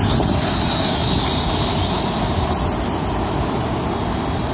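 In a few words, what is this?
drone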